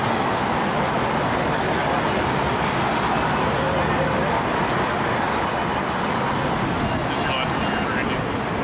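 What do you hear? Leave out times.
Steady city street noise of passing traffic on a busy boulevard, with indistinct voices of people nearby.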